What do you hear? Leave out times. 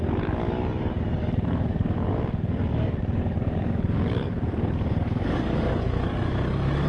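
KTM 350 XCF-W single-cylinder four-stroke dirt bike engine with a full Akrapovic exhaust, ridden under load. Its note rises and falls with the throttle and gear changes.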